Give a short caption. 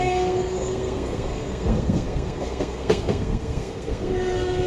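Train running at speed, heard from on board: a steady rumble and clatter of wheels on the rails.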